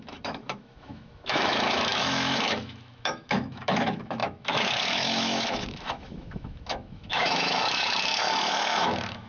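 Cordless impact driver hammering bolts home on a steel loader bucket, in three bursts of about a second each. Clicks and knocks of the hardware and tool come between the bursts.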